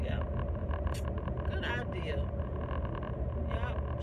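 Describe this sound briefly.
Steady low rumble of a car's engine and tyres heard inside the cabin while driving, under a woman's voice.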